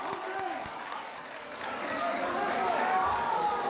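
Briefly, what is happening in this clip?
Basketball gym game noise: many spectators' voices and a ball dribbling on the hardwood court.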